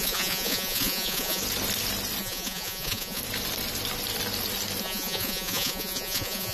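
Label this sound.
frying fish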